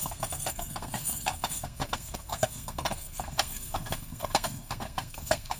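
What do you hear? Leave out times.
Hooves of a pair of carriage horses clip-clopping steadily on a paved road.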